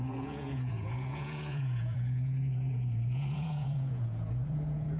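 Ferrari F12's V12 engine pulling away at low revs. Its note holds steady, then rises and falls a few times as the throttle comes on and off.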